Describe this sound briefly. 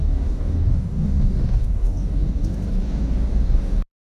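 Low, steady rumble of a car driving slowly, heard from inside the cabin.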